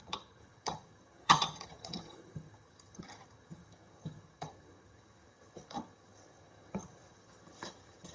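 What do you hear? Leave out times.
Metal hand tools, a soldering iron and a pair of pliers, being set down and handled on a plate. The result is irregular light clicks and knocks of metal on the plate, with a few louder knocks among them.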